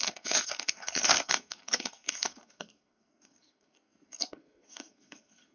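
A foil trading-card pack wrapper being torn open and crumpled: a dense crinkling and tearing that stops about two and a half seconds in, followed by a few faint rustles as the cards are handled.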